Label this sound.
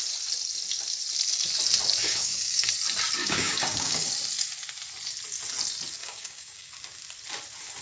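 frying pan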